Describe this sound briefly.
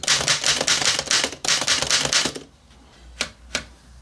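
Underwood No. 3 manual typewriter typing a line.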